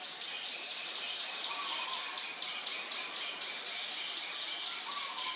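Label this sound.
insect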